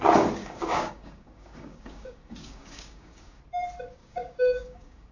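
Minelab Equinox 700 metal detector giving a few short target beeps at two or three different pitches about four seconds in, as the coil passes over metal. A brief noisy burst with no clear pitch comes at the very start.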